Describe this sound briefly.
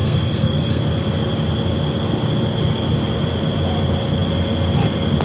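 Night insects chirping in an even, steady pulse with a constant high drone, over a low steady rumble.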